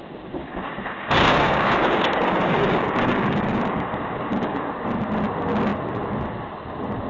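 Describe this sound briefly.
Thunderclap.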